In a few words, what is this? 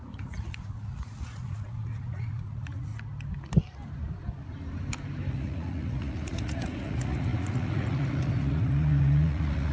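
car engine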